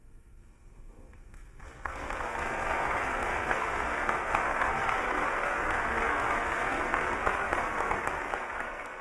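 Audience applauding, starting suddenly about one and a half seconds in after a short quiet, then fading away near the end.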